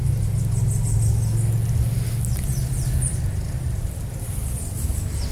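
Outdoor rural garden ambience: scattered faint, high-pitched chirps over a steady low rumble.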